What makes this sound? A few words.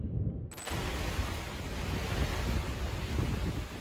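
wind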